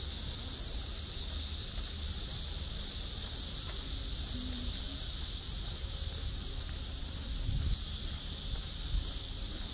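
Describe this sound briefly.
Steady, unbroken high-pitched chorus of insects.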